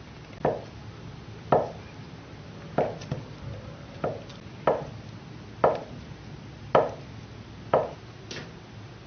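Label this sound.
knife chopping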